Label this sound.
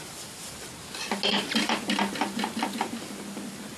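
powder compact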